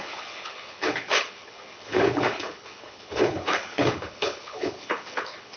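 Freshly washed damp cloths and wash mitts being pulled out of a front-loading washing machine drum by hand: irregular rustling and about half a dozen short knocks and clunks against the drum and door, with brief pauses between.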